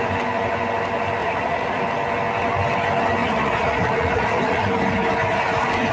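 A steady mechanical hum with a faint hiss, unchanging throughout.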